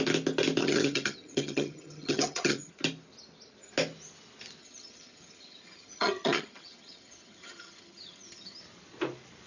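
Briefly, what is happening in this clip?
Popcorn kernels popping in a lidded steel wok.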